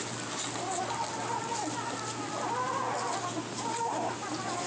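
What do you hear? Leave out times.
Pit bull puppies whimpering and whining in short, wavering high cries while being washed, with a few sharp clicks of handling.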